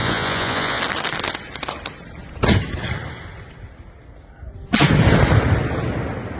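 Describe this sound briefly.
7-inch aerial firework shells being fired from a rack and bursting overhead.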